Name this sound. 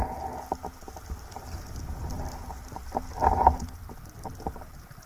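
underwater ambience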